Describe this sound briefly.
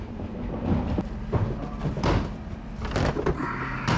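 Plastic wheelie bin being grabbed and wheeled along a concrete path: repeated sharp knocks and clatter of the lid and body over a continuous low rumble of its wheels on the paving.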